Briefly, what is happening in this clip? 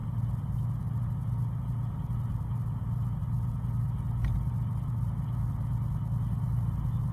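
Steady low road and engine rumble inside a vehicle's cabin while it drives at highway speed.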